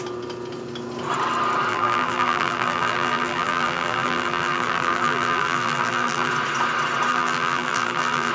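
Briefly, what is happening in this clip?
Atlas horizontal milling machine running with a steady mechanical whine.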